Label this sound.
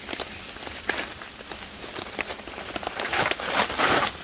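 paper bag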